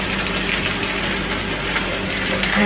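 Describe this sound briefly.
Food frying in a pan on a gas hob, a steady sizzle with fine crackling.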